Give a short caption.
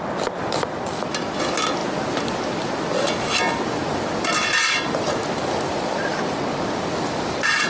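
Steel cleaver chopping onion on a plastic cutting board.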